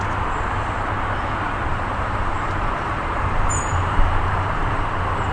Robin singing near River Rother in Chesterfield
Sound of a Robin singing in a tree near the river Rother in Chesterfield
Derbyshire, UK